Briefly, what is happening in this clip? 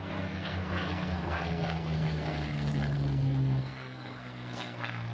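Supermarine Spitfire's V12 piston engine running as the fighter flies past overhead.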